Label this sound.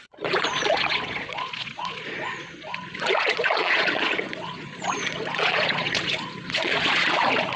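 footsteps in water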